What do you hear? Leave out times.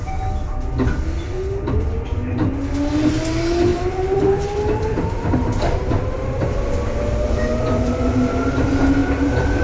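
Seibu 2000 series electric train pulling away and accelerating, heard from inside the car: the traction motor whine and gear whine rise steadily in pitch over a low running rumble.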